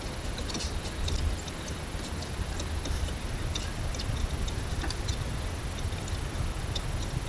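White-nosed coatis foraging in the grass close around the camera: scattered faint ticks and clicks, irregularly spaced, over a low steady rumble.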